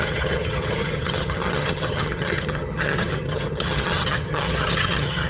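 Paper burger wrapper crinkling and rustling in irregular crackles as it is pulled open by hand.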